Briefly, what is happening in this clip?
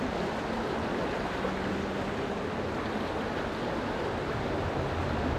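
River water rushing past, a steady wash of current noise.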